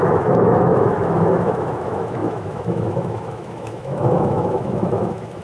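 Thunder rolling: a long, deep rumble that peaks about half a second in and dies down, then swells again about four seconds in before fading.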